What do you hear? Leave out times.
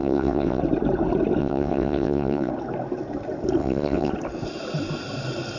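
Scuba diver breathing through a regulator underwater. Each breath brings a short hiss on the inhale.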